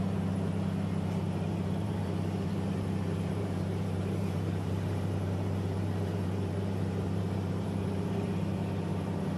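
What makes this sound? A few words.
boat engine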